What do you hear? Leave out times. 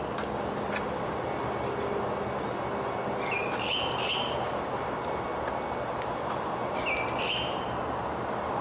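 Pork sizzling steadily on the foil plate of a disposable charcoal Korean BBQ grill, with sharp crackles and pops.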